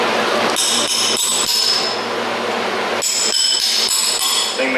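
Wrench striking the metal hub of a large press-brake flywheel: two runs of sharp, ringing metal strikes, four and then five, about three a second.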